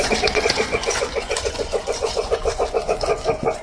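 Battery toy train running on its plastic track, a fast, even pulsing clatter of about eight beats a second that fades a little toward the end.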